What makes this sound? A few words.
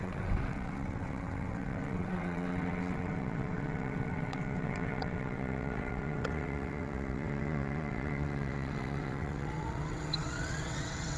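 RC helicopter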